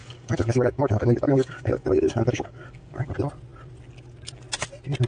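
A few sharp, short clicks from handling a small piece of brass stuffing tube, the loudest about four and a half seconds in, with a brief spoken "okay".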